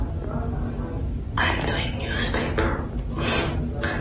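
A woman whispering faintly, a few short breathy phrases with pauses between them, over a low steady hum.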